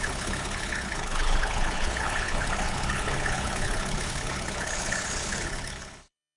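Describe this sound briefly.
Game-drive vehicle's engine running, heard from on board.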